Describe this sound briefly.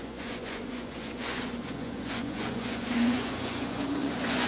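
Steady low room hum with a few faint, brief clicks scattered through it.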